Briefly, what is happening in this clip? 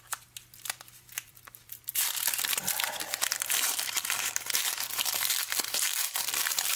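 Foil wrapper of a trading card pack crinkling as it is handled and opened.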